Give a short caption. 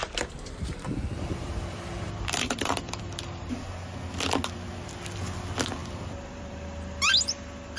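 Car tyre rolling over small plastic toys and crushing them, giving a series of sharp cracks and crunches.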